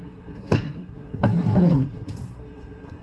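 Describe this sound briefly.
Handling of a Monda 3-in-1 waffle maker: scattered clicks and knocks of its plastic lids, knobs and plates being moved.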